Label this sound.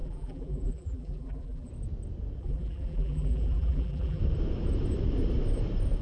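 wind noise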